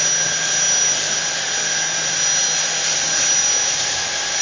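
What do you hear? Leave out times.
YOKEKON KCVC11 cordless stick vacuum cleaner running on its first speed: a steady high whine over rushing airflow from its motor and motorised brush head. Scattered clicks and rattles come as dry lentils, rice and cornflakes are sucked up off a tile floor.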